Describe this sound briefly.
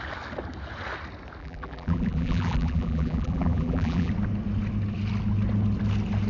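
Water lapping and wind on the microphone from a kayak on open ocean, with scattered small knocks.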